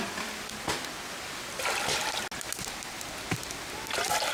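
Water scooped with an enamel pot from a metal milk can, with several sharp knocks of the pot against the can, then poured with a splashing rush into a samovar around its chimney near the end.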